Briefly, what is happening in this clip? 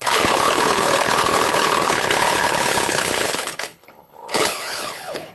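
Impact wrench hammering on the forcing screw of a gear puller to pull a gear off a Ford Model T transmission.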